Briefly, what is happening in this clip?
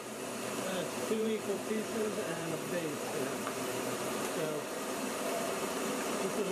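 A bandsaw running steadily while wood is cut into strips and pieces for a jig.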